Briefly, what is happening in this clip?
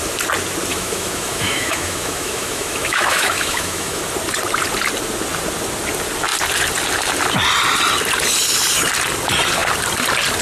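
Water splashing and sloshing as squid are rinsed by hand in a shallow stream, in short irregular splashes over the steady trickle of the stream.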